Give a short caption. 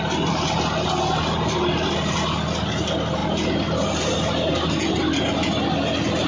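John Deere 5405 diesel tractor running under load while its front-mounted cutter chops standing cotton plants, a steady engine with a mechanical rattle.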